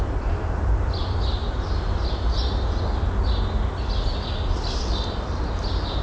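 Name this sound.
station ambience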